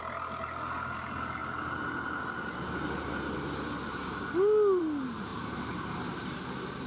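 A diesel coach bus's engine working hard as it climbs past on a hairpin bend, a steady drone with a whine over it. About four and a half seconds in, a loud call glides up and then down in pitch for under a second.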